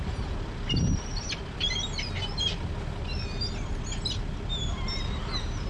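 Gulls calling, a flurry of short, high calls from the flock, over wind rumble on the microphone with a gust about a second in.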